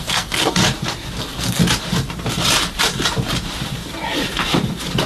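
A rice-filled sock being pushed down into a snowboard boot liner: irregular rustling and soft clicks of fabric and shifting rice grains.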